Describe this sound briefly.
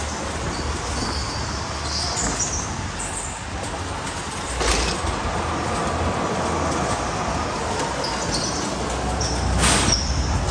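Electric go-kart driven at speed round an indoor track, heard from the driver's seat: steady motor and tyre noise over a low rumble.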